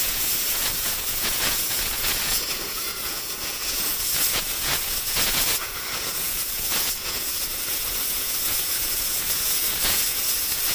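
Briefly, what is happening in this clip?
Oxy-gas cutting torch cutting through a steel car leaf spring: a steady hiss from the flame and oxygen jet, with crackling from the cut.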